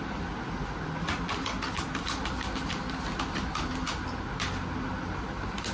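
Tarot cards being handled and drawn from a hand-held deck, then laid on the table: a quick run of light clicks and snaps from about half a second in until near the end.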